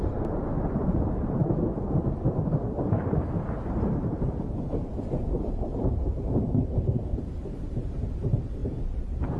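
Deep, continuous rumbling of rolling thunder, swelling in uneven surges and loudest a little past the middle.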